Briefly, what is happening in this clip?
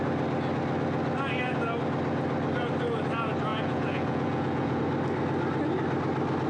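A tank's freshly started engine running loudly at a steady, unchanging pitch, with voices raised over it now and then.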